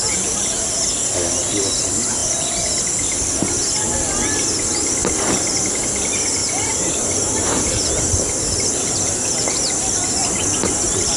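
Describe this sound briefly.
Steady high-pitched chorus of insects. A few sharp clicks stand out above it.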